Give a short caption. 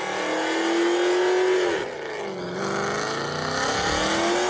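Dodge Challenger doing a burnout.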